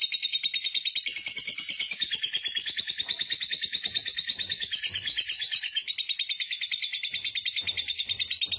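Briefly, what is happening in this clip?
A lovebird singing a long, unbroken run of very fast, high chattering notes.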